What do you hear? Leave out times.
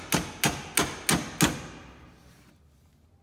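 Hammer striking a 3/8-inch socket extension held against the steel window channel at the top of a Ford Explorer door, bending the channel wider to fit thicker armored glass.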